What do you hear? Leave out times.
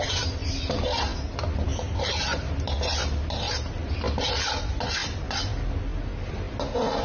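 Metal utensil scraping fried spice paste out of a wok into a pot of boiling broth.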